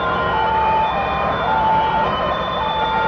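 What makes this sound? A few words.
siren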